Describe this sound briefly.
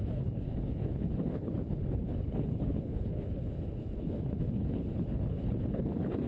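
Wind buffeting an action camera's microphone on a selfie stick during a tandem paraglider flight: a loud, steady low rumble of rushing air.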